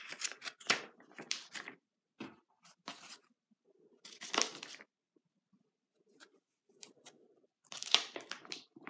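Paper rustling and crinkling as a spiral-bound sketchbook's pages and a loose paper overlay are lifted and turned, in several short bursts with quiet gaps between; the loudest comes near the end.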